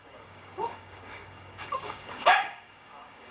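A dog giving a few short barks, the loudest and sharpest about two seconds in.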